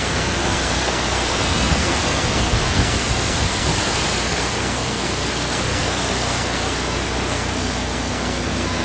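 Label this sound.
wind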